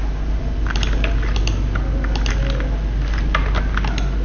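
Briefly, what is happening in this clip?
Computer keyboard keys and mouse buttons clicking in short, irregular clusters of taps, over a steady low hum.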